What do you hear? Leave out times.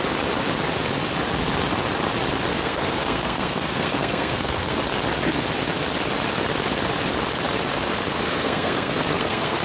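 Heavy rain falling steadily on ground and foliage, with floodwater running over the soil.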